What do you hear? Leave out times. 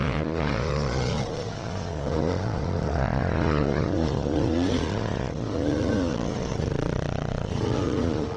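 Yamaha YZ250 two-stroke dirt bike engine revving up and down as the bike rides hard around a dirt track, heard close from the bike with wind rush.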